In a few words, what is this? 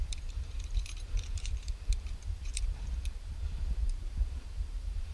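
carabiners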